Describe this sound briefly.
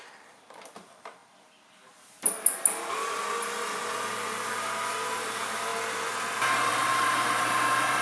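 Electric stand mixer switched on after a few light clicks.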